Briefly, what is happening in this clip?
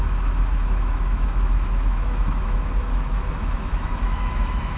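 A stopped vehicle's engine idling, heard from inside the cabin as a steady low rumble.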